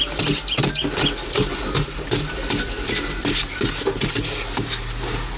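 Hand digging tools chopping into packed dry earth in quick repeated strikes, about three a second as two diggers alternate, with clods of soil scattering, over a steady low rumble.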